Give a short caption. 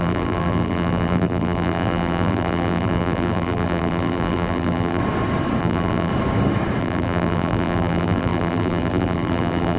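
Meitetsu 3100 series electric train car Mo 3212 running at speed, heard from on board.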